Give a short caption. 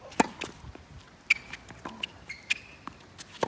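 Tennis balls struck by rackets and bouncing on the court during a rally.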